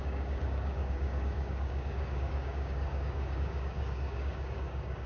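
Diesel locomotives of a freight train passing close by, their engines a loud, steady low drone over the running noise of the train.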